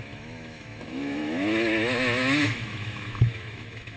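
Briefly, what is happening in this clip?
KTM dirt bike engine recorded on board, revving up and down again and again as the throttle opens and closes and the gears change.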